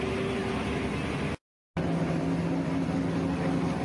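Engine and road noise of a moving bus, heard from inside the cabin. It cuts out to silence for a moment about one and a half seconds in, then continues as a steady low engine drone.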